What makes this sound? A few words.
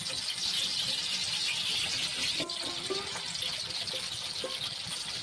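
frying oil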